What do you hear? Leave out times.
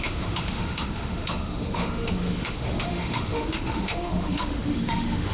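Metal kitchen scissors snipping through a large pancake on a hot griddle.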